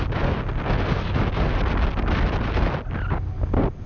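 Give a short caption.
Wind rushing over the microphone on a moving Kawasaki GPz250 belt-drive motorcycle, with its parallel-twin engine running underneath.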